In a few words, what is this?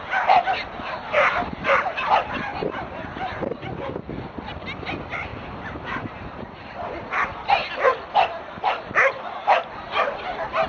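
dog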